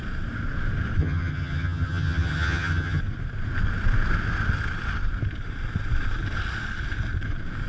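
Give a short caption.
Wind buffeting a GoPro Hero3 microphone while skiing downhill, with skis hissing and scraping over the snow.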